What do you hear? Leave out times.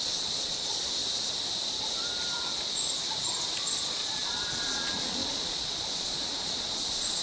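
Steady, high-pitched insect chorus, with short bird whistles and chirps dotted over it throughout.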